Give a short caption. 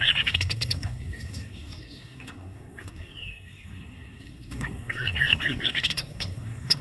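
Kaso-kaso bird singing.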